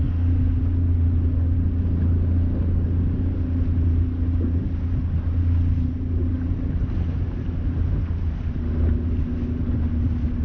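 A boat's engine running at a steady speed, giving a constant low drone.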